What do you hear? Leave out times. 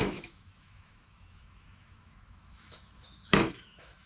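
Objects being handled on a workbench.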